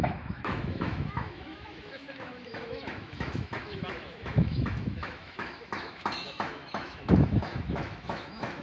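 Footsteps on wet stone paving, a steady walking rhythm of sharp taps.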